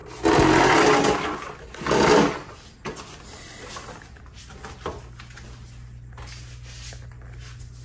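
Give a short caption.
Putty knife scraping and tapping spackle over filled holes in a wall.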